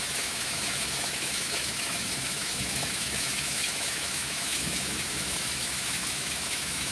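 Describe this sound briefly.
Heavy rain pouring down steadily on pavement, lawns and roofs.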